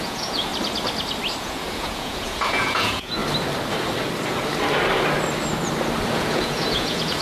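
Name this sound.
pouring water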